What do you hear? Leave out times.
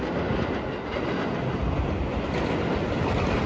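Rapid Marine Liner electric train passing close by.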